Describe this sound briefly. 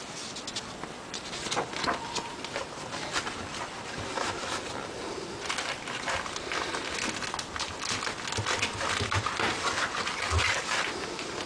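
Paper pages of a small instruction booklet being turned and handled, with irregular rustling and light clicks.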